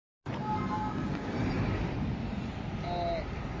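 City road traffic running steadily with wind on the microphone, with a few brief high tones about a second in and a short word spoken at the end.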